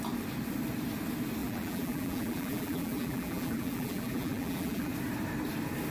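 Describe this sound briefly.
A commercial gas wok burner runs at full flame with a steady low rumble, while a metal ladle scrapes and clanks against the wok during stir-frying.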